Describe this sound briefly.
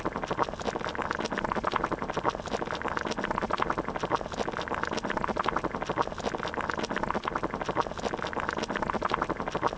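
Water boiling, a steady dense bubbling.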